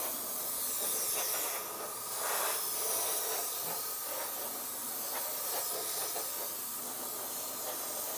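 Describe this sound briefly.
Airbrush spraying.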